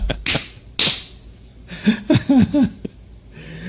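Two sharp hits about half a second apart, each trailing off in a hiss, the second hiss longer, followed by a man's short bursts of laughter.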